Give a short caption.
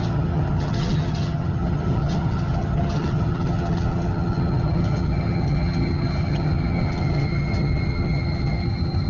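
Tram running on the rails: a steady heavy rumble broken by irregular sharp clacks.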